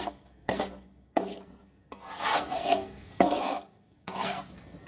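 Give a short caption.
A metal utensil scraping around a metal wok while stirring thick peanut sauce.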